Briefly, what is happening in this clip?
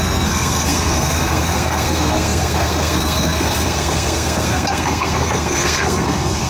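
LiuGong 922E crawler excavator travelling: a steady low diesel drone with the clatter of its steel tracks, and a few sharp knocks.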